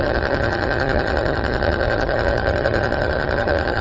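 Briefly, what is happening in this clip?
Small electric blower running steadily, forcing air into a homemade used-engine-oil burner: a constant motor hum with a steady whine over it.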